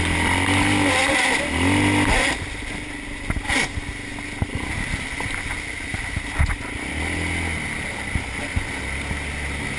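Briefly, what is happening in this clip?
Quad bike engine running hard along a muddy dirt trail, revs rising and falling with the throttle.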